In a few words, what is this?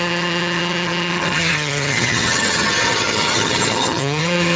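string trimmer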